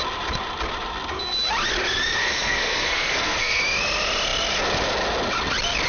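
Arrma Big Rock V3 RC monster truck's brushless motor and drivetrain whining under throttle, heard from a camera mounted on the truck. About two seconds in, the pitch starts climbing steadily as the truck speeds up, then dips and rises sharply again near the end, over tyre noise on asphalt.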